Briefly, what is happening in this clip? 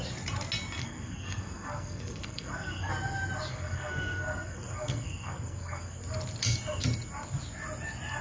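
Plastic rattling and clicking of a banana-type wiper blade's adapter being worked onto the wiper arm's hook.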